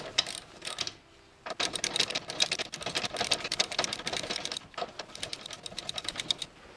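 Socket ratchet tightening bolts at a motorcycle's front wheel, sped up so its clicks run together in dense rapid bursts with short pauses. The clicking stops about six and a half seconds in, leaving a faint steady hum.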